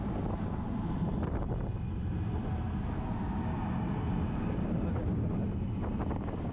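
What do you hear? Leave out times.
Roller coaster car running along its steel track, a steady loud rumble of the wheels with wind buffeting the rider's microphone, heard from the seat of the spinning car.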